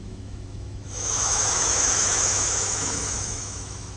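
A long hissing breath drawn in through lips pursed into a crow's beak, the inhalation of kaki mudra pranayama. It starts about a second in, holds steady and fades away near the end.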